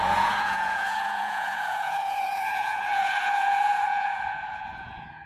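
Tyres of a Lexus RC 200t squealing hard as the car corners through a tight curve: one long, steady, high squeal that fades away near the end, with a low engine rumble underneath during the first second or so.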